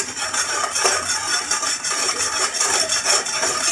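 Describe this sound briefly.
A spoon stirring warm water in a small stainless-steel bowl, scraping and clinking steadily against the metal as yeast, salt and sugar dissolve.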